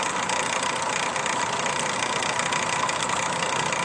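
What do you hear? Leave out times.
Low, steady hum of an idling engine under a constant hiss, with a faint steady high tone.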